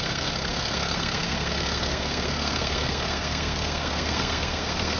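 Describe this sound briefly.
Dune buggy engine running at a steady pitch while the buggy is driven.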